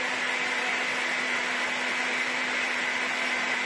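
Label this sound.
blender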